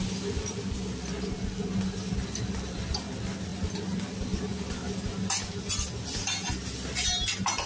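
Food sizzling on a steel hibachi griddle, over a steady low hum. Metal spatulas scrape and clink on the griddle in a run of strokes between about five and a half and seven and a half seconds in.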